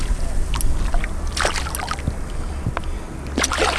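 A hooked shark splashes at the surface a few times, the biggest splash about a second in, over a steady low rumble of wind on the microphone.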